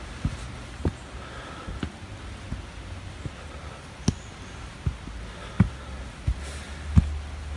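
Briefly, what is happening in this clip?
Footsteps of a hiker climbing earth-and-log trail steps.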